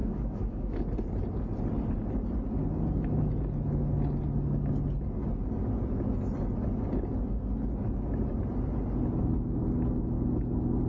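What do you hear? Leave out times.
Car driving on a road: steady engine hum and road rumble, with the engine note shifting in pitch several times as the speed changes.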